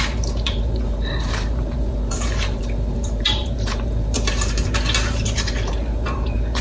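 Chopped kale and chard leaves dropped by hand into a pot of hot soup: soft rustles and small wet plops at scattered moments, over a faint steady low hum.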